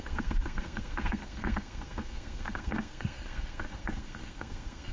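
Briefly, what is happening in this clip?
Bicycle rattling and knocking irregularly as it rides over bumpy grass and dirt, with wind rumbling on the microphone.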